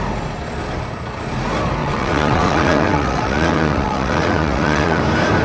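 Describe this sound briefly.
Toyota Hilux Revo Rocco's 2.8-litre turbo-diesel engine being revved while parked.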